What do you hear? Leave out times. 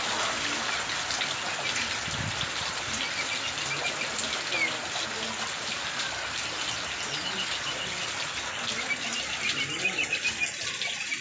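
Steady hiss of rain and running water, with faint short bird chirps now and then.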